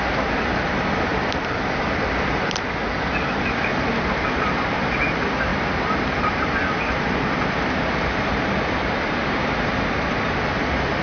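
Steady rush of airflow and engine noise inside a Boeing 767's cockpit in flight on approach. Two sharp clicks about one and a half seconds in and just under three seconds in, the second louder.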